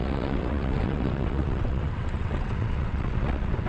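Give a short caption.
Steady low rumble of a motorcycle on the move, its engine and the wind over the microphone.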